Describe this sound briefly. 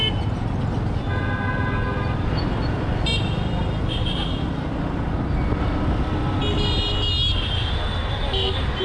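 Busy street traffic: a steady low rumble of engines and road noise.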